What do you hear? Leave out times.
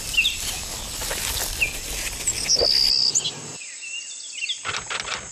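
Rainforest ambience.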